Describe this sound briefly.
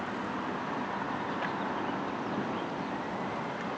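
Steady din of a construction site, with the engines of heavy equipment and trucks running together.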